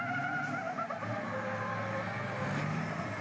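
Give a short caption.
Race trucks spinning doughnuts: tyres squealing in a wavering pitch over revving diesel engines.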